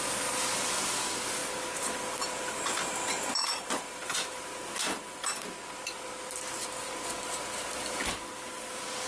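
Bottles in a refrigerator's door shelves clink and knock as they are rummaged through, a run of sharp clicks from about two to five and a half seconds in. A steady hiss runs underneath, and one low thump comes near the end.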